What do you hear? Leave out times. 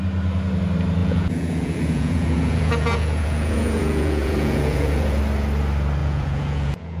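Heavy diesel semi-trailer trucks, with cars among them, passing close by one after another, their engines running with a loud low drone over tyre noise. The sound jumps abruptly several times.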